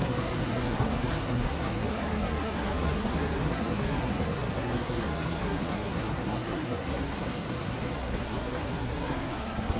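Many axial air movers and dehumidifiers running together: a steady rush of air over a low hum. This is water-damage drying equipment at work, drying out a flooded building.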